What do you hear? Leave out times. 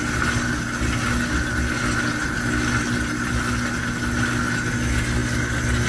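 Electrolux LM13Q top-load washing machine in the final spin of its cycle: a steady motor hum with a few held tones, slowly getting quieter as the spin winds down.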